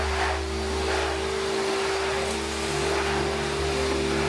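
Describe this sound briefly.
Numatic Henry Wash wet vacuum running with a steady motor whine and rushing suction, its floor tool drawn over a wet concrete floor.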